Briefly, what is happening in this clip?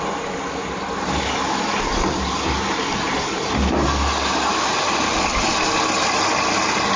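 Candy GO 510 washing machine filling for its first rinse.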